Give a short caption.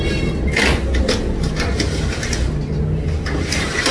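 A window being closed: a few clicks and knocks.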